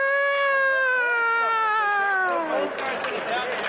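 A person imitating a siren with their voice: one long, high wail that swells slightly and then slides down in pitch before stopping about three seconds in.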